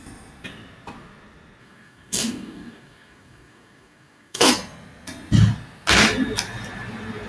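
Short clicks and knocks from computer mouse and keyboard use, a handful spread out, the loudest about five and a half seconds in, followed by a faint steady background noise.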